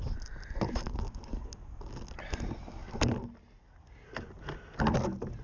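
Rubbing, knocking and crunching noise from a hand-held action camera being handled and carried, with footsteps on gravel. The noise is irregular, with louder knocks about three seconds in and again about four and a half seconds in.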